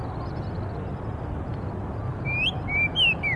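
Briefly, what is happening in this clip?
Oriental magpie-robin singing.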